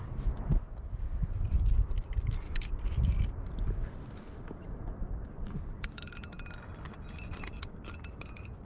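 Metal climbing gear (cams and carabiners) clinking and jingling as a cam is placed and clipped in a granite crack, with the busiest run of high ringing clinks from about five and a half to eight and a half seconds in. Before that, dull knocks and scuffing against the rock, and one sharp click about half a second in.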